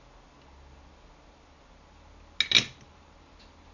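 A tool set down or tapped on a hard surface with a short, sharp clink (two quick strikes together) about two-thirds of the way through, over a low steady hum.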